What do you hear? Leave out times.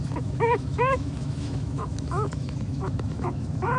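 Two-week-old miniature pinscher puppies squeaking and whimpering: a string of short, high cries that rise and fall, over a steady low hum.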